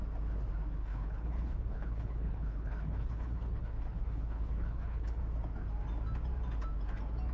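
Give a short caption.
Truck engine running as the truck drives slowly over a rough, rocky dirt track, heard from inside the cab: a steady low drone with scattered faint clicks and knocks.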